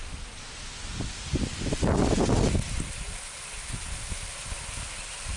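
Wind buffeting the camera's microphone outdoors, an uneven low rumble, with a louder rush about one and a half seconds in.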